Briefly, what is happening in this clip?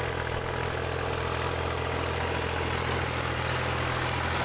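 Tractor engines running.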